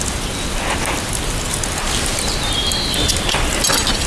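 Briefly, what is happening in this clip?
Small campfire of charcoal and split wood crackling, with scattered clicks and scrapes of a knife cutting meat on a wooden board and of metal skewers being pushed through the meat.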